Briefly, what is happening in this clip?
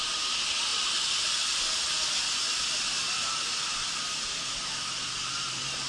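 Steady rushing hiss of water-park ambience at the top of a water-slide tower, with faint distant voices and shrieks.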